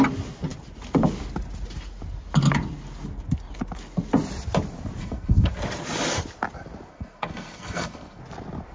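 Snow brush sweeping and knocking snow off a firewood processor's metal frame and mesh guard, in irregular strokes with short swishes and thumps about every second or so.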